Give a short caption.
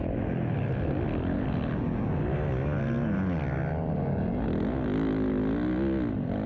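A motocross bike's engine under hard throttle, close up from the rider's helmet camera, its pitch rising and falling as the rider opens and closes the throttle around the track.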